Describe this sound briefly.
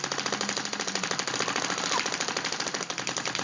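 MacDev Clone VX paintball marker firing.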